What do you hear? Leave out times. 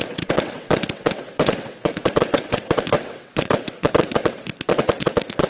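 Two 85-shot consumer firework cakes going off together, a rapid, dense stream of launch thumps and bursts.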